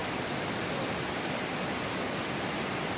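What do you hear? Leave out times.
River in full flood: a steady, loud rush of turbulent muddy floodwater.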